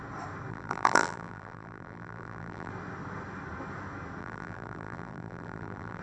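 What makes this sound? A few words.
hand tool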